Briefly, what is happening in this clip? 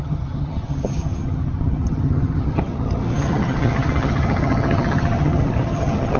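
A motor vehicle engine running close by.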